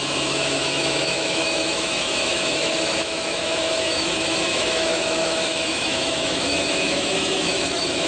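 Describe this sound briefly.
Shark Navigator upright vacuum running steadily as it is pushed over a dusty concrete floor: a constant suction rush with a steady motor whine and a low hum that comes and goes.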